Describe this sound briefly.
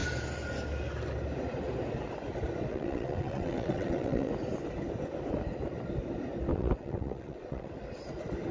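A Metra EMD F59PHI diesel locomotive passes close by at speed.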